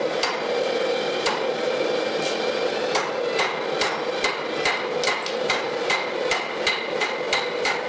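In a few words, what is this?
hammer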